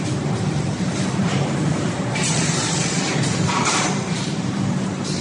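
Automatic paper tube production line running: a steady mechanical hum with short hissing bursts at irregular intervals, the longest about two seconds in.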